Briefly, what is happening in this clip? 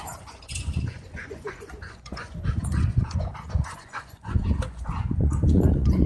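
Several dogs, huskies among them, whining, yipping and barking as they chase and wrestle at close range.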